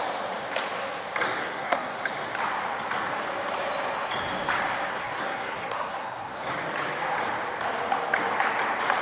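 Table tennis ball clicking back and forth off bats and table in rallies, with more ball clicks from neighbouring tables over a steady hall murmur. The clicks thin out in the middle during a break between points and come quickly again near the end.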